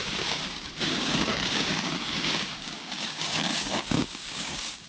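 Plastic bag rustling and crinkling as it is handled and worked over a wet foot, with a couple of short pauses.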